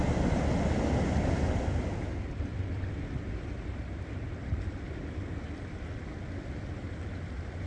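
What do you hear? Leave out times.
The Arkansas River rushing over a rocky riffle and around boulders: a steady, even rush of shallow fast water.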